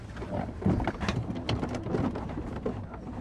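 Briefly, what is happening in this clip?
Wind rumbling on the camera microphone, with scattered sharp clicks and knocks through most of the stretch and faint snatches of distant voices.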